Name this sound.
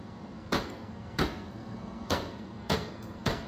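fist pounding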